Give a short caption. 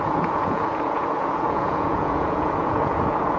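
Wind buffeting the microphone of a camera on a moving electric bike, over a steady running noise from the bike on the road.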